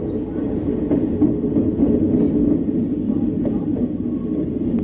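Hanshin commuter train running through an underground tunnel, heard from inside the carriage: a loud, steady rumble of wheels and running gear. A faint high whine fades out about a second in, and a couple of sharp clicks come near the end.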